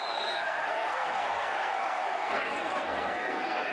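Football stadium crowd noise, a steady dense din of many voices, reacting to an interception.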